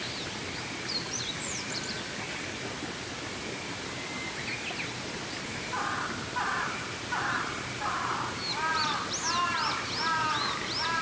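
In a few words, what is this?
frog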